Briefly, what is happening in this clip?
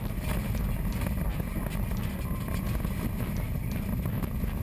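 Rally car engine and road noise heard from inside the cabin: a steady low rumble.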